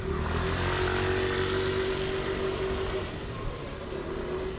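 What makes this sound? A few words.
motor vehicle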